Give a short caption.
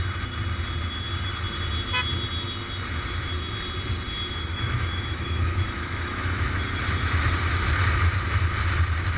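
Kawasaki motorcycle riding at road speed, its engine running steadily under heavy wind rumble on the bike-mounted camera's microphone.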